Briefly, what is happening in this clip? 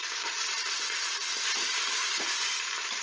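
Beef roast and chopped onions sizzling steadily in hot olive oil in a Cookeo multicooker's pot on its browning setting, with a wooden spatula moving through the pot.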